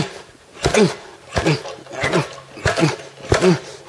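A man grunting with each hard jerk on a manual fry cutter's lever, about three strained grunts every two seconds, each with a sharp knock from the machine. The cutter is jamming on a sweet potato it cannot push through.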